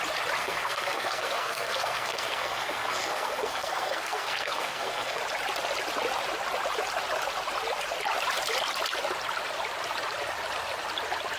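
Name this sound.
stream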